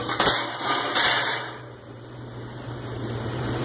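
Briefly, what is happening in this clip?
A steady low machine hum, like an engine running.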